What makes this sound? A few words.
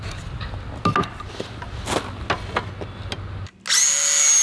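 circular saw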